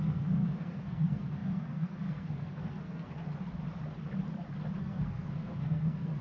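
River water flowing steadily, an even rushing with a strong low rumble and no breaks.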